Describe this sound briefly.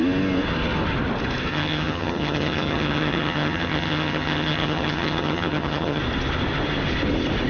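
Off-road dirt bike engine heard up close under race riding, its pitch rising and falling constantly as the throttle is opened and closed.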